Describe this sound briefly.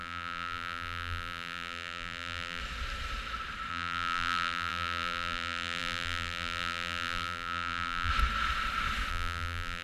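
Wind buffeting an action camera's microphone during a fast ski descent, with the hiss of skis sliding on snow and a thin steady whistle running through it. It grows louder as speed builds.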